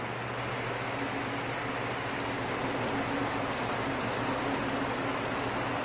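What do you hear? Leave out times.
The 1933 Frigidaire's refrigeration condensing unit, a compressor driven by a repulsion-induction motor, running steadily under its refrigerant charge with a low electric hum over a steady hiss of rain.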